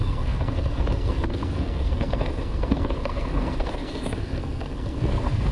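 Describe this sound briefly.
Canyon Torque full-suspension mountain bike riding fast down a dirt and leaf-covered trail. Steady wind noise buffets the action camera's microphone. Over it the tyres run on the ground and the bike chatters and rattles over bumps throughout.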